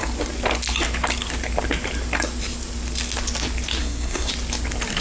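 Close-miked chewing and biting into a chicken quesadilla: faint, irregular mouth clicks and soft crunches.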